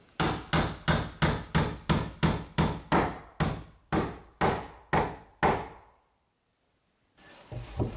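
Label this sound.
handsaw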